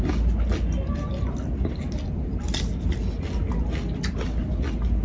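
People chewing pansit canton noodles with the mouth close to the microphone: scattered small wet clicks and smacks.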